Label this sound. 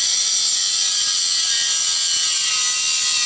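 file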